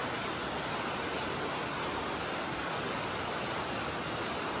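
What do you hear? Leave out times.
Fast-flowing floodwater rushing and churning in a torrent, a steady, unbroken noise of water with no change in level.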